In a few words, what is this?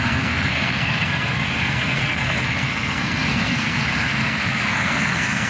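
freight train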